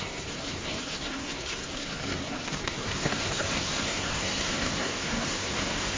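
Steady rushing-water ambience, like flowing or pouring water heard underwater, with scattered small clicks. A brighter hiss comes in about halfway through.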